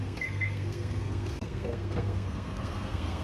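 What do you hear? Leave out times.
Roadside traffic noise with a steady low engine hum.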